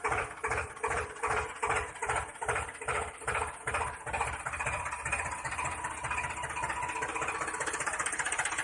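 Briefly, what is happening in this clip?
Tractor engine sound.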